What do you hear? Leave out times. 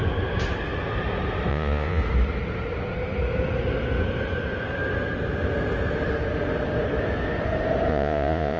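Inside an AREX Airport Railroad train car under way.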